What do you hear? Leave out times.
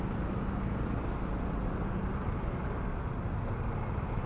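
Honda XRM 125 motorcycle under way: its single-cylinder engine running steadily under a constant wind rush on the helmet-mounted mic.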